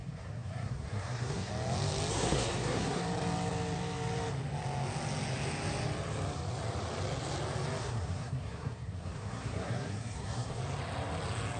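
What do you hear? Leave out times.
Several V8 demolition derby cars revving hard together, their engine notes rising and falling over one another, with scattered bangs of cars hitting.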